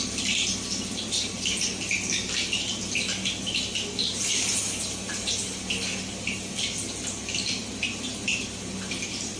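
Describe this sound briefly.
Pieces of dough deep-frying in hot oil in an aluminium kadai: a steady sizzle full of small crackles and pops.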